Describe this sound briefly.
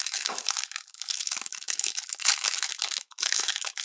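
Crinkling of a clear plastic trading-card pack wrapper as a stack of cards is handled in gloved hands.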